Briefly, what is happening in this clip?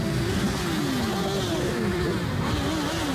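A stream of sport motorcycles riding past one after another, many engines running at once, each engine's pitch falling as it goes by.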